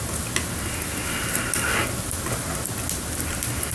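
Paintbrush mixing thick paint on a palette: faint soft scrubbing with a scatter of small, irregular ticks as the brush works the paint.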